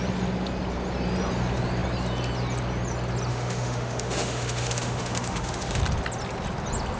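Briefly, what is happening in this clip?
A motor running steadily with a low hum, while water splashes as carp fry are handled in a seine net. Small birds chirp now and then, high over the hum.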